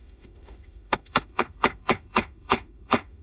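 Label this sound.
wood splitting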